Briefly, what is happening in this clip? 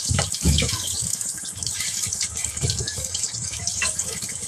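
Potato pakoras deep-frying in hot oil in a metal kadhai: a steady crackling sizzle.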